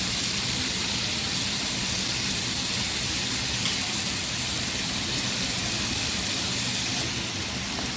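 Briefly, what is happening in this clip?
Pork belly sizzling on a barbecue grill.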